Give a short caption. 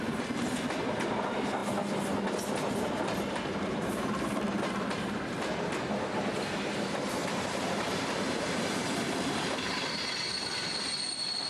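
Electric multiple-unit commuter train passing close by.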